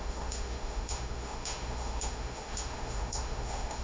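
Poljot 3133 chronograph movement being hand-wound: the click snaps over the ratchet wheel with a sharp, high click about every half second and fainter clicks between, the sign that the repaired click is catching and the mainspring is winding up.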